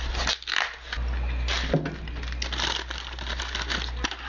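Paper napkin and basket liner crinkling and rustling as food is handled, with eating sounds: short clicks and a bite into grilled corn. A steady low hum runs underneath.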